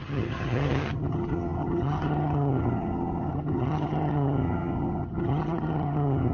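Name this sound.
car engine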